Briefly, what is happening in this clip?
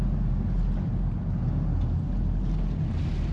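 Lifeboat's diesel engines running with a steady low rumble, with wind buffeting the microphone.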